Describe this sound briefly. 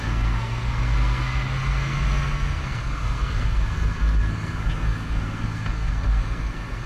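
Touring motorcycle riding at road speed, with heavy wind rumble on the microphone over a steady engine note.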